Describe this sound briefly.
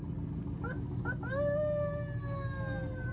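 Hummer H2 V8 engines running as the trucks roll past slowly, growing louder.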